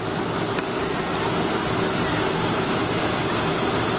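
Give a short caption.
Boeing 747-400 jet engines running at low power, heard inside the passenger cabin as a steady, even noise with a constant hum, with a few faint clicks and rattles from the cabin.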